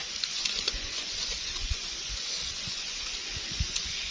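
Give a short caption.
Close-up rustling and light clicking of leaves and stems as a hand handles a flowering plant stalk.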